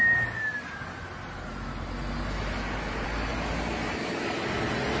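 Steady road and engine rumble of a moving car, with a short high-pitched tone right at the start that slides slowly downward.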